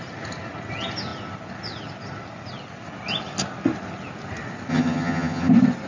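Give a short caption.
Birds chirping: a string of short, high, falling calls over a faint steady outdoor background.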